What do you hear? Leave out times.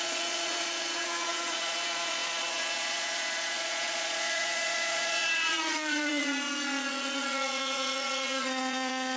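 Router in a router table running with a panel-raising bit while a door panel is fed past it: a steady whine.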